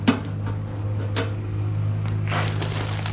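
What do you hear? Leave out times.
Scattered light clicks and taps of a small steel hold-down bracket and nut being fitted by hand onto an oil pan stud of a Chevy small-block.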